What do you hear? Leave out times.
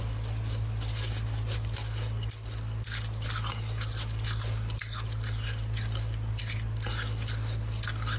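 Freezer frost being bitten and chewed: many sharp, crisp crunches of packed ice crystals, with a steady low hum underneath.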